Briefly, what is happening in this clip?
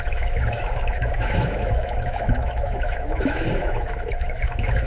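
Muffled underwater sound of a swimming pool picked up by a submerged camera: a steady low rumble and hum of water, with swimmers' bubbling and tail kicks.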